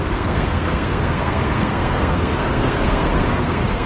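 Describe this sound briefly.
Small sea waves breaking and washing up onto a beach in a steady, continuous wash of surf, with wind rumbling on the microphone.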